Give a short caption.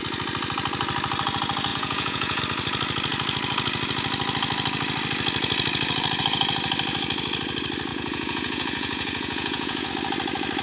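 Single-cylinder engine of a mini walk-behind tractor running steadily while it pulls a harrow through a flooded rice paddy, with a fast even chugging that swells and eases a little as it works.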